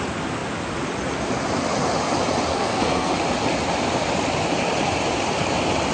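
Clear, shallow mountain stream running over rocks and through a riffle: a steady rush of water that grows a little louder about one and a half seconds in.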